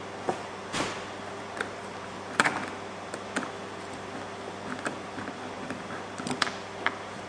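Hand screwdriver backing a screw out of a plastic bracket on a plastic kayak hull: a scatter of light clicks and scrapes at irregular intervals, over a steady faint hum.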